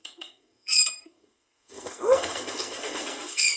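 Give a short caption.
African grey parrot calling.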